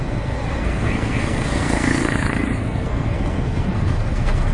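Street traffic: cars driving past in a steady mix of engine and tyre noise.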